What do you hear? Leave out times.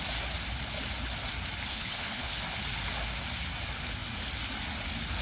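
Water from a cone-shaped stone fountain cascading down its sides and splashing into the basin: a steady rushing hiss.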